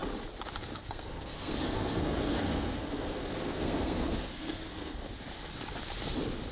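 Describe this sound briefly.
Wind rushing over an action camera's microphone on a fast descent of a ski slope.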